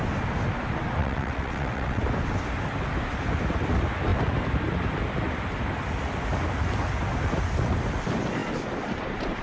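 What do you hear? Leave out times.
Typhoon-force wind with heavy rain, hard gusts buffeting the microphone with a loud low rumble.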